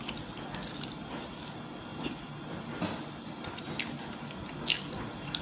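Soft chewing and mouth sounds of someone eating banana cake, with a handful of short wet clicks and smacks, the loudest about five seconds in.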